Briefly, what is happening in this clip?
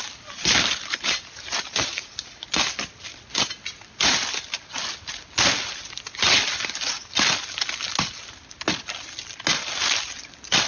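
Blade chopping at saplings and brush stems at ground level.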